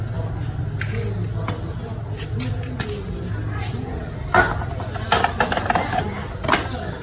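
A few sharp metallic clicks and clinks of small hand tools and parts being handled in a metal parts tray, the loudest about halfway through, over a low steady hum.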